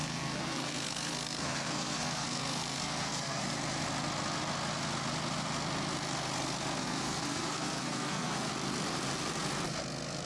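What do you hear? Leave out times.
Grillo Climber 9.21 ride-on mower running steadily as it cuts long grass on a slope, an even engine hum with the whir of the cutting deck. The sound jumps abruptly in level a few times.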